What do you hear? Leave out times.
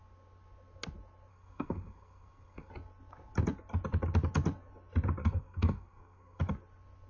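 Typing on a computer keyboard: a few single key clicks.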